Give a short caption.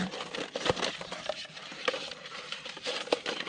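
Handling noise from a woven plastic sack and a fishing net being worked by hand: rustling, with scattered small knocks and clinks at irregular intervals.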